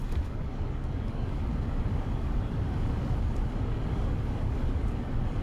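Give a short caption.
Steady low rumble of a coach's engine and road noise heard inside the bus.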